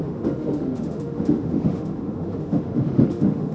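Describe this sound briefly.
Running sound inside a KiHa 40 diesel railcar at about 33 km/h, easing slightly: a steady low rumble of the diesel engine and running gear.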